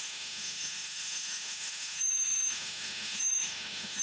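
DeWalt angle grinder running at speed with a steady high whine, its disc grinding a steel bracket plate; the grinding hiss swells and eases a few times as the disc bites.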